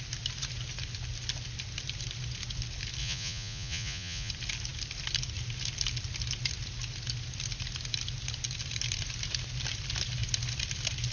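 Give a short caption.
Wood fire burning in an open fireplace, crackling with a dense, constant stream of small pops and snaps over a low, steady rumble.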